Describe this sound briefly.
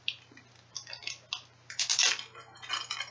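Clear plastic bag crinkling and rustling in the hands as it is opened, with scattered small clicks.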